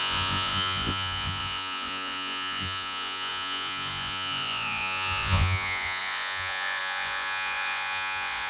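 Toy RC helicopter's small electric motors and rotors whining steadily at a high pitch as it flies. About five and a half seconds in there is a thump, and after it the whine runs lower until it stops near the end.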